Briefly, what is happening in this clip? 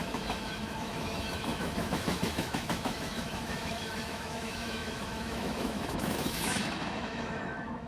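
Freight train of covered hopper cars rolling past close by: a steady rumble and clickety-clack of steel wheels over the rail joints.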